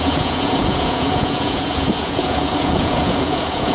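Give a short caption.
Wind rushing over an action camera's microphone on a road bike riding at about 45 km/h, mixed with tyre and road rumble.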